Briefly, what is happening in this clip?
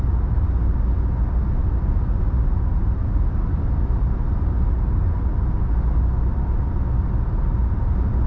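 Steady low road and tyre rumble of a car driving at highway speed, heard from inside the cabin, with a faint steady high whine underneath.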